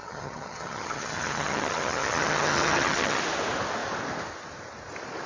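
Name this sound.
waves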